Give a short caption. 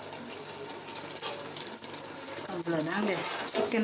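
Steel spoon stirring raw chicken pieces into frying masala in a metal pot, with a steady sizzle and repeated clicks and scrapes of the spoon against the pot.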